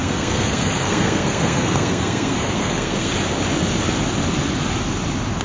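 Steady rush of sea surf mixed with wind buffeting the microphone, with a couple of faint pops from a wood campfire, about one and a half seconds in and near the end.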